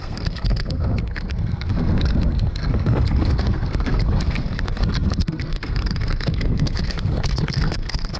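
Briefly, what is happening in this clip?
A mountain bike rattling and clattering at speed over rocks and roots on a rough, wet trail descent: a dense, uneven stream of knocks from the frame, chain and tyres, with a heavy low rumble of wind buffeting the camera microphone.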